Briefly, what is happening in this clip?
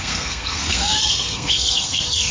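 Birds chirping in short, repeated calls over a steady background hiss.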